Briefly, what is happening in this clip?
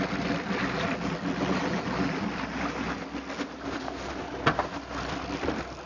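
Trolling boat's engine running steadily, with water noise around the hull.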